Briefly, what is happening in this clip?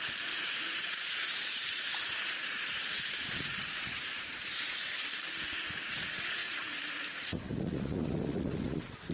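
Open wood fire crackling and hissing under chicken leg pieces grilling on a wire rack, with many small sharp crackles.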